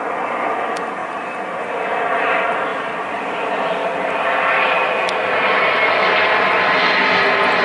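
Jet engines of a three-engined Dassault Falcon business jet on landing approach with gear down: a steady whining roar that grows louder as the jet comes closer.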